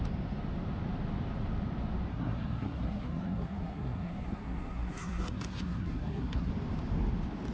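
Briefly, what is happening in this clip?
Steady low rumble of a bus's motor and tyres heard inside the cabin while driving.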